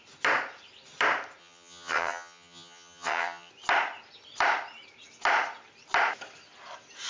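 Kitchen knife slicing potatoes on a cutting board: about eight sharp chops, roughly one every three-quarters of a second, followed near the end by a short scraping sound.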